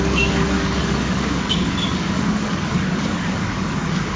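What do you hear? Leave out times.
Steady street traffic noise from passing road vehicles.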